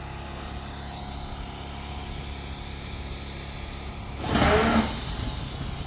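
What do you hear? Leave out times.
A motor running steadily with a low hum.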